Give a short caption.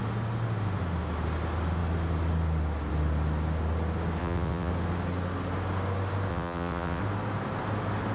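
A heavy diesel engine running under changing load, its note stepping up and down in pitch several times, over a steady rumbling noise.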